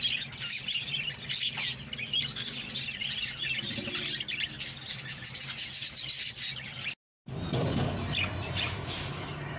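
A crowd of budgerigars chirping and chattering together in a dense, continuous twitter. The sound drops out for a moment about seven seconds in, then the chirping carries on.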